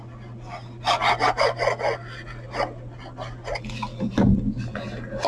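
Card stock being rubbed and scraped by hand: a quick run of scratchy strokes about a second in, then one sharp knock about four seconds in, the loudest sound, and a small click near the end.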